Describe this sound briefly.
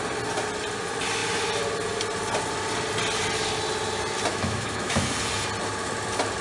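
Special Adhesive Process Machine MkIII F1 running steadily in production with a continuous mechanical hum.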